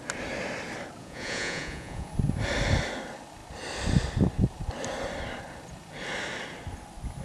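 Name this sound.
breathing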